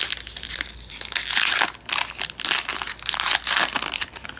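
Foil wrapper of a Panini Prizm football card pack being torn open and crinkled in the hands, in several loud spells of rustling and tearing.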